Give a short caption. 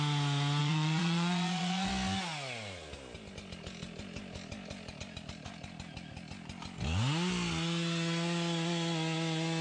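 A two-stroke chainsaw bucking logs: it runs at full throttle through the cuts and drops back to idle between them.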